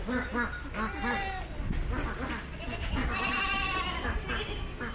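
Farm animals calling: a run of short calls and one longer, wavering high call about three seconds in.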